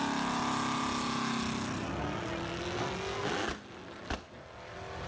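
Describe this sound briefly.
An 8V71 Detroit Diesel two-stroke engine revving up and down.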